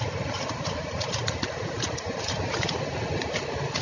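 A fish impaled on a slingshot arrow flopping on concrete, its body and the arrow shaft slapping and tapping the ground in sharp, irregular clicks, over a steady low engine-like rumble.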